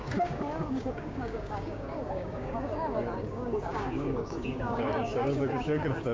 Nova Gorica, Slovenija, Kulandija - 300e mi je malo preveč...